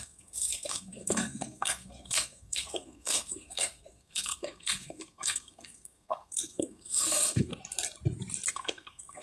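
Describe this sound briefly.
Close-miked chewing of a mouthful of rice and vegetables eaten by hand.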